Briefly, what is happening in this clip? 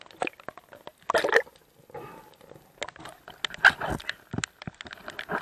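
Water gurgling and sloshing around an underwater camera as a spearfisher swims and dives over a reef, in uneven surges with many scattered sharp clicks.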